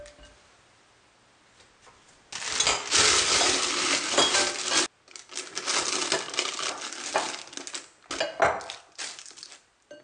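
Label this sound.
piping bag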